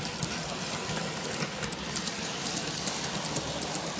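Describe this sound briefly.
G scale model trains running on a track loop: a steady whir.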